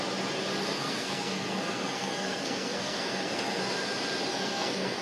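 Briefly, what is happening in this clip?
Comeng electric train running past the platform as it departs, a steady rush of wheels on rail with a faint steady whine over it.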